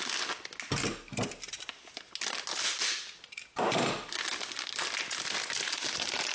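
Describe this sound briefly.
Clear plastic parts bag crinkling as a new starter brush assembly is unwrapped.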